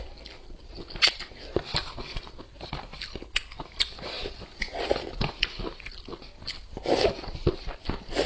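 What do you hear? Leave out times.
Close-miked slurping of instant hot and sour sweet-potato starch noodles drawn up from a paper cup, with wet chewing and lip smacks.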